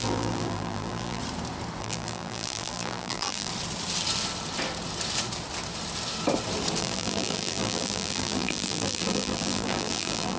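Bunch of dried flower and grass stems rustling as it is handled and pushed into a ceramic vase, with scattered small clicks and one sharp click about three seconds in.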